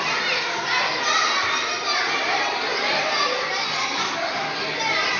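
Hubbub of many children talking and calling out at once, a steady crowd of overlapping young voices with no single voice standing out.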